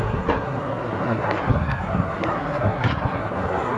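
Outdoor roller hockey rink ambience: a steady rush of noise with a few sharp clacks of sticks and puck on the asphalt.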